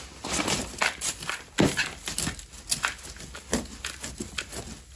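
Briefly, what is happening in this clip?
Small hand trowel digging and scraping into loose potting soil in a plant pot.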